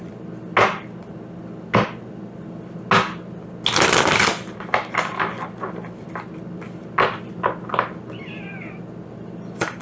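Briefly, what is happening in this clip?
Tarot cards being shuffled and handled: scattered snaps and clicks of cards.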